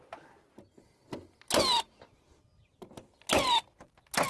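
Cordless 15-gauge finish nailer firing three times, each shot a short motor whir that falls in pitch, driving temporary nails to hold siding in place.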